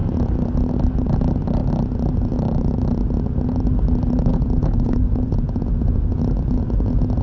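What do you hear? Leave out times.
Car driving at steady speed, heard inside the cabin: continuous tyre and road rumble with a steady low engine hum.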